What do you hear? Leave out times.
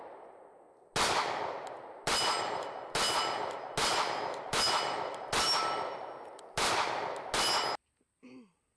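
9mm subcompact pistols (SIG P365, Smith & Wesson M&P Shield, Glock 43) firing single shots in three strings: about ten shots, a pause, about eight more, a longer pause.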